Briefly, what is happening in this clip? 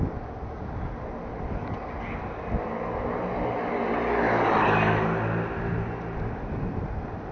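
A motor vehicle passing close by.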